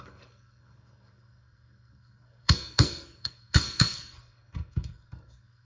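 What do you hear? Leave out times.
Small hammer tapping a steel pin punch to drive out the trigger pin of a Baikal double-barrel shotgun's action, resting on a bench block.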